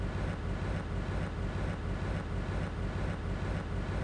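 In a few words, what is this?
engine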